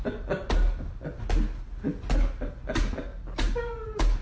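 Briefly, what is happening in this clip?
A large dog bouncing on a mattress.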